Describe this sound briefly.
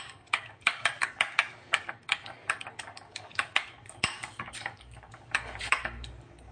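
Steel spoon clinking against a ceramic bowl while beating raw eggs with chopped onion and green chilli.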